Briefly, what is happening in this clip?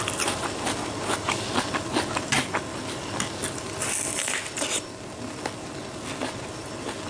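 Close-miked eating of juicy mango flesh.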